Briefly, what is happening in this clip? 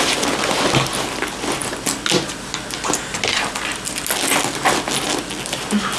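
Close-up handling of a small backpack: rustling and fumbling with scattered sharp clicks.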